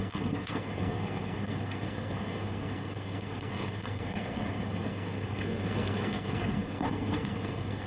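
LEGO plastic pieces clicking and tapping as they are handled and pressed together onto a small model, a few scattered sharp clicks over faint room hum.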